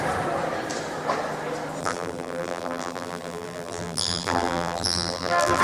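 Basketball bouncing on a hardwood gym floor amid spectators' chatter, echoing in a large gymnasium, with two short high squeaks near the end.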